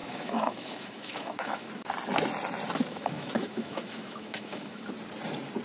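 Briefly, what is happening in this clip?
A floating gillnet being hauled by hand over the side of a small boat: the net mesh rustles, with irregular sharp knocks and clicks against the hull.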